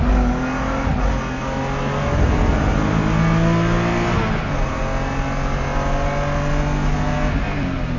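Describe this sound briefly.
Onboard sound of a BMW E90 330 race car's straight-six engine under hard acceleration. It revs up through the gears, its pitch climbing and dropping at each shift, and rises and falls again under braking for corners. Wind and road noise fill the cabin behind it.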